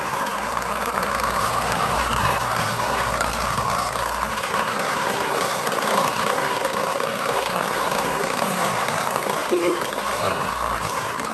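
Small battery-powered motor of a Hasbro Bed Bugs game running steadily, shaking the plastic bed and the bug pieces on it. Its low note shifts about four seconds in.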